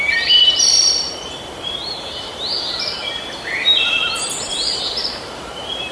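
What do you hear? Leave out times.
A chorus of songbirds chirping and trilling, many short calls overlapping without a break, over a faint steady background hiss.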